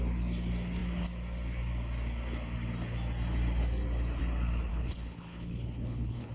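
Outdoor background noise: a steady low hum with a few faint, short high chirps now and then.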